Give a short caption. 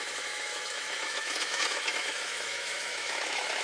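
Black+Decker electric hand mixer running steadily, its beater whirring and rattling in a ceramic bowl of pancake batter, with a tap running into a steel sink behind it.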